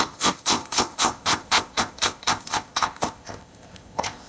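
Kitchen knife quickly chopping green onion on a cutting board, about four chops a second, stopping a little after three seconds in; a single knock near the end.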